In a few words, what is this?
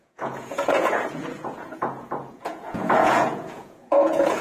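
putty blade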